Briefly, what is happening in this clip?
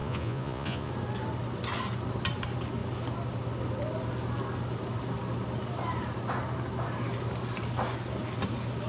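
Pasta in a cream sauce cooking in a stainless steel skillet, sizzling and bubbling while a slotted spoon stirs it, with scattered clicks and scrapes of the spoon against the pan. A steady low hum runs underneath.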